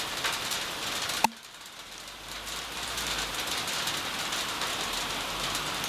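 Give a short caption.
Hail shower falling steadily, a dense patter of hailstones.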